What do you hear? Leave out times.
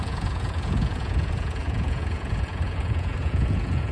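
Engines of a line of parked farm tractors and other vehicles idling, with a steady low running sound.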